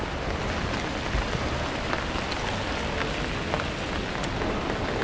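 Steady rain falling: a constant hiss with scattered sharp drop ticks.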